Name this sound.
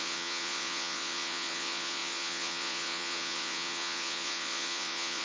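food processor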